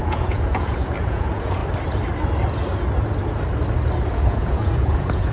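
Steady low rumble of outdoor background noise, with a few faint ticks.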